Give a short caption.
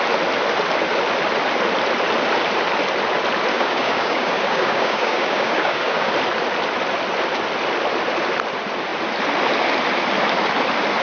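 Shallow, rocky creek rushing steadily over stones and small riffles.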